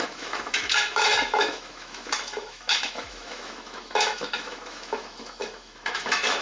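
Roasted duck carcasses and bones clattering into a tall aluminium stockpot as a wooden spatula scrapes them off a metal roasting pan. The sound is a run of irregular clatters and scrapes.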